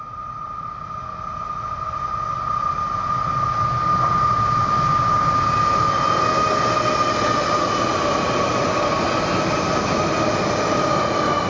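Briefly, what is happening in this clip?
A freight train hauled by four NR class diesel-electric locomotives approaches and passes.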